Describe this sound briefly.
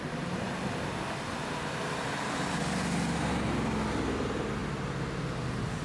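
Road traffic on the street.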